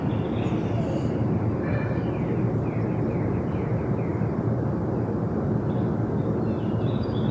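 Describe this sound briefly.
Steady outdoor background noise with birds chirping here and there, a cluster of chirps coming later on.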